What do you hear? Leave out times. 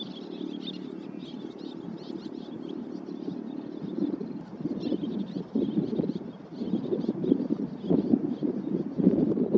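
Birds calling outdoors.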